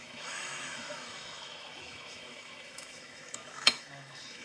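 Spoon and fork clinking and scraping against a bowl while eating, with a few sharp clinks near the end, the loudest about four seconds in.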